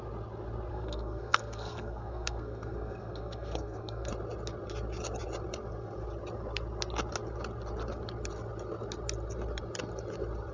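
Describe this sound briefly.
A knife and a pizza-cutter wheel scraping as they cut through a cheese pizza, with a few sharp clicks and knocks, over a steady low hum.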